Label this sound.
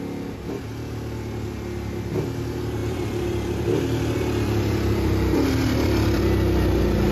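motorcycle engine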